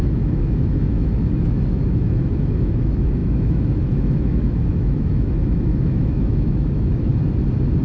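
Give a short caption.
Jet airliner cabin noise at a window seat during descent: a steady low rumble of the engines and rushing air, with a faint steady whine over it.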